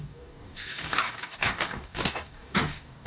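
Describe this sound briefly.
Paper rustling and handling as a page of a spiral-bound textbook is turned.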